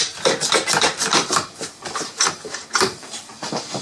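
Trigger bar clamps being handled and tightened on a wooden press: a quick, irregular run of sharp clicks and clacks, about four a second.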